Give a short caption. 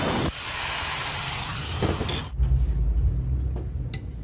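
Angle grinder with a cutting disc cutting into an aluminium engine crankcase to free a broken bolt, running hard in long stretches with brief letups.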